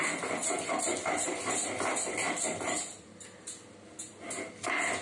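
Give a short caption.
Kitchen knife chopping garlic on a wooden chopping board: fast, irregular knocks.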